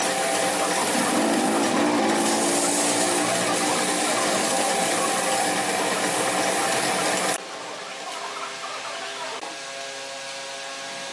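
Wood lathe running with sandpaper held against the spinning wooden vase, a loud, steady hissing rub. It cuts off abruptly about seven seconds in, leaving a much quieter steady hum.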